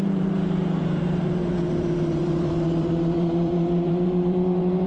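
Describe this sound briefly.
Honda CBR600RR inline-four engine running at highway speed over wind and road noise.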